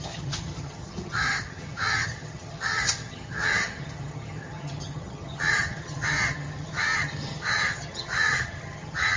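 A crow cawing repeatedly: a run of four caws, then after a short pause a run of six, about two-thirds of a second apart.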